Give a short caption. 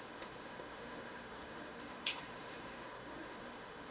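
A silicone spatula stirring thick, hot fudge mixture with melting white chocolate in a saucepan: soft wet squishing and scraping, over a faint steady hum.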